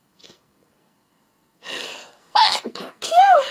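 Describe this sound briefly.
A woman sneezing over and over in a hayfever sneezing fit: about seven hard sneezes, each with a short drawn-in 'ah' before the burst, separated by brief silent pauses.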